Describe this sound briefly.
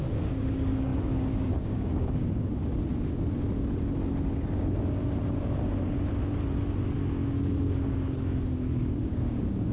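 Yamaha XTZ 250's single-cylinder four-stroke engine running steadily under way.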